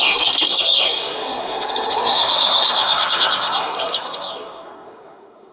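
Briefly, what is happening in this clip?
A songbird singing two fast trilled phrases of high notes, each ending in a few down-slurred notes, over a soft hiss.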